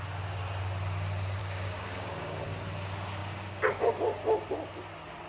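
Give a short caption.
Labrador retriever barking.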